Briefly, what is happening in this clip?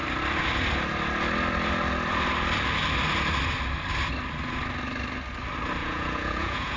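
Dirt bike engine heard from a helmet-mounted camera, revving up and easing off with the throttle over and over. Wind rush runs under it, with a few sharp knocks and rattles from the rough trail.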